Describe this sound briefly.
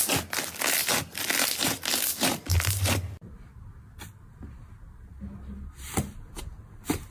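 Hands stretching and kneading slime.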